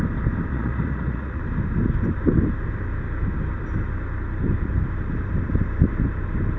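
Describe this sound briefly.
A vehicle engine running steadily at idle, with a few brief knocks close by.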